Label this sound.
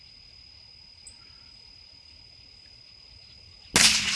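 rifle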